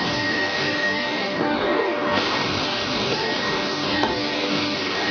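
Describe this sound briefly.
Grinding-ball production line machinery running: a loud, steady rushing noise with a constant high whine, its hiss dulling and brightening a couple of times.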